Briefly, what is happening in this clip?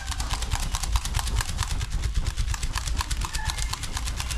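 Fast, even clatter of a hand fan being flapped over a charcoal grill, with its gusts buffeting the microphone as a low rumble.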